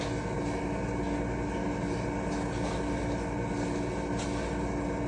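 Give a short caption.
Steady electrical hum made of one strong tone with several fainter ones over a low drone, running unchanged, with a few faint ticks.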